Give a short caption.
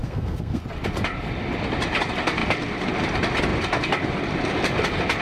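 Ride in a coach behind Class 52 'Western' diesel-hydraulic D1013, whose twin Maybach engines are working hard: a steady rumble with the coach wheels clicking over rail joints.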